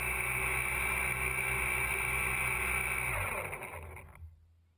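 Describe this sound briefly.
DJI Flame Wheel F450 quadcopter's brushless motors and propellers running, heard from a camera on the frame.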